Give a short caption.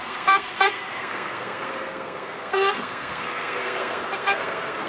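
A convoy of trucks passing on a wet motorway, tyre and engine noise swelling and fading, while truck horns sound.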